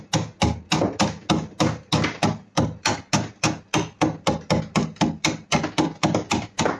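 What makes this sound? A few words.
frost scraping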